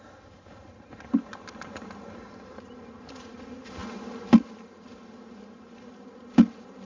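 Honey bees buzzing steadily as a package of bees is shaken out into a hive body. Three sharp knocks, one about a second in and two more a few seconds apart later, sound as the plastic package cage is rapped against the hive to dislodge the bees.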